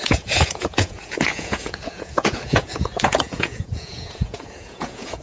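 Irregular footsteps and knocks of a handheld phone or camera being jostled as someone hurries along, a few short thumps a second.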